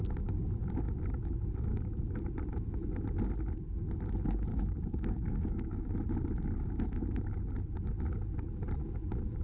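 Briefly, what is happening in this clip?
Steady low rushing of wind buffeting the microphone of a camera on a moving bicycle, mixed with tyre rumble on the pavement and frequent small rattles and knocks from riding over the surface.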